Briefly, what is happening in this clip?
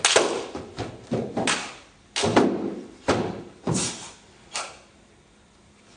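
Irregular series of about a dozen thuds and sharp slaps from a wushu changquan form: feet landing and stamping on a padded floor after jumps and low stances, with hand-on-foot and hand slaps.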